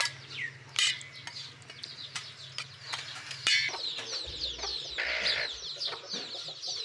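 Chicks cheeping in quick, high, falling chirps, sparse at first and crowding together from about halfway on, with a hen clucking among them. A few sharp clinks sound in the first half.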